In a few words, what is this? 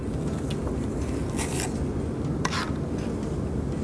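scissors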